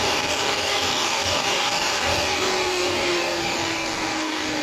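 Table saw running as a pine frame piece is fed upright through a tenoning jig to cut a tenon, a steady loud noise. A faint tone falls slowly in pitch over the second half.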